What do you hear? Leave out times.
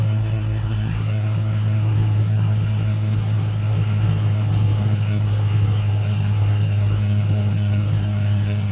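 Vehicle engine and road noise heard from inside the cabin while driving: a steady low drone.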